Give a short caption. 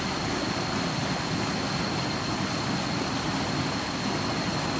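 Small forest stream running over rocks: a steady rush of water.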